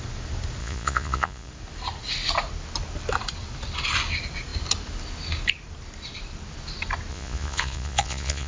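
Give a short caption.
Typing on a computer keyboard: irregular key clicks, over a low steady hum.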